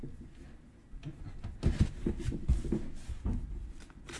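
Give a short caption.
Small plastic Lego bricks being handled and pressed together: scattered light clicks and taps.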